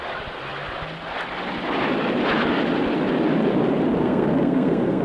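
Twin-engine jet aircraft flying low overhead with its gear down, a loud rushing jet engine noise that swells about one and a half seconds in as it passes.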